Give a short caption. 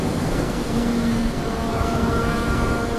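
Triumph Street Triple 675's three-cylinder engine running low.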